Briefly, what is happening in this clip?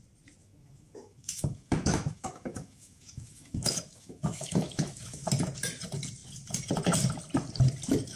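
Hand ratchet clicking in quick runs as bolts on a Peugeot 2.0 HDi's EGR valve are worked.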